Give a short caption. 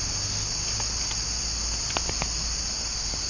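Steady high-pitched insect chorus.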